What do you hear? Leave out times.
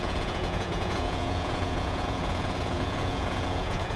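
Yamaha F1ZR's single-cylinder two-stroke engine running through a CLD C1 aftermarket stainless exhaust while the bike is ridden.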